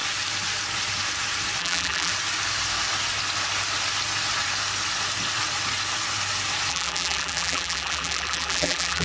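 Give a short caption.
Ground beef, chopped peppers and tomato frying in olive oil in a nonstick pan, sizzling steadily as the raw mince browns. A silicone spatula stirs it through the pan.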